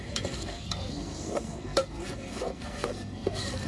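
A metal spoon stirring and scraping a thick sauce around an aluminium saucepan, with irregular clinks of the spoon against the pot; the loudest clink comes about two seconds in.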